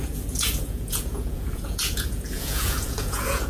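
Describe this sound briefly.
Close-up chewing and biting mouth sounds of a person eating rice and sautéed spicy eggplant, with short clicks scattered throughout.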